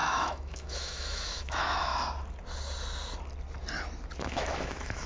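A man breathing loudly through his mouth while eating with his hands: a sharp gasp right at the start, then breathy hisses about two and three seconds in, and a sharp wet smack about four and a half seconds in. A steady low hum runs underneath.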